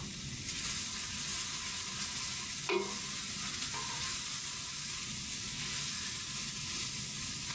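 Onions, carrots and celery sizzling steadily in oil in a large stainless steel stockpot as they are stirred, softening on their way to caramelizing. One sharp knock about two and a half seconds in.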